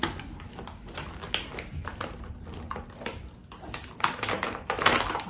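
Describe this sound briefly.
Small plastic toy pieces clicking and knocking, with a plastic bag crinkling, as a child handles a toy doctor kit. The sounds come in irregular clicks and rustles, with busier, louder flurries late on.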